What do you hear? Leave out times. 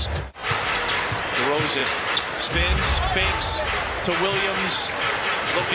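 A basketball being dribbled on a hardwood court, under TV play-by-play commentary.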